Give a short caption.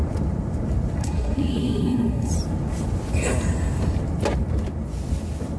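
Steady low rumble of road and engine noise inside a moving car's cabin.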